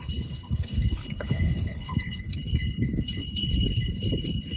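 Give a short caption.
Black goats being held down and sheared, with goat sounds and scattered clicks of the shears over an uneven low rumble. A thin, steady high ringing tone runs through most of it.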